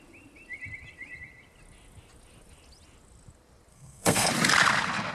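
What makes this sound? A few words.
rifle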